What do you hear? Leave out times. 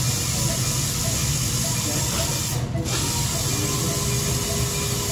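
Dental polisher handpiece with a rubber prophy cup spinning on a dog's tooth with prophy paste, running with a steady hiss.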